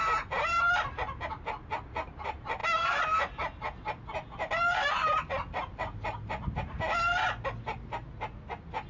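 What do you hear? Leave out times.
Chickens clucking.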